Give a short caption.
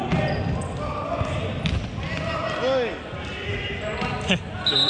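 Futsal ball being kicked and bouncing on a hardwood sports-hall floor, with indistinct players' calls and a few short squeaks, echoing in the large hall.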